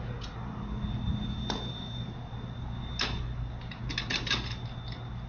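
Scattered light clicks and taps of trampoline frame parts being handled as a leg tube is fitted and its bolt set by hand. The sharpest click comes about three seconds in, with a quick cluster of clicks soon after, over a steady low hum.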